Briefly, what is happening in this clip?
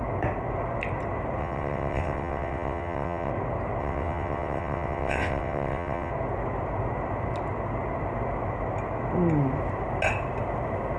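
Close-up eating sounds: scattered sharp clicks and wet smacks from chewing and a fork against a glass dish, over a steady background hiss.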